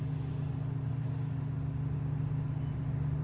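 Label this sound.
elevator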